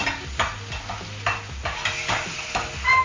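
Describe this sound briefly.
Food sizzling in a frying pan while a utensil stirs it, scraping and knocking against the pan many times.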